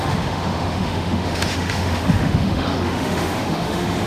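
Wind on the microphone over a steady low outdoor rumble, with faint voices in the background.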